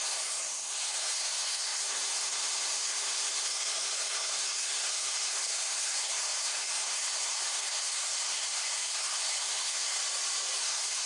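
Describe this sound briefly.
Handheld electric drill fitted with a foam polishing pad, buffing polishing compound on a motorcycle's plastic headlight lens.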